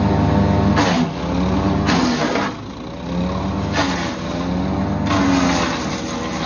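6.5 hp wood chipper with a Loncin single-cylinder petrol engine running while a green branch is fed in: the blades chip the wood in short bursts, about a half and two seconds in and again near the end. Between bursts, the engine's pitch sags under the load and picks back up.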